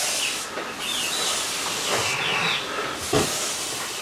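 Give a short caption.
Repeated hissy strokes of an applicator spreading Waterlox tung oil varnish over mahogany, with short high squeaks at the ends of several strokes.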